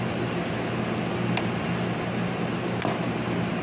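Steady low hum with a faint click just under one and a half seconds in and a single sharp click about three seconds in, from hands working wool knots into the end of a rug during hand repair.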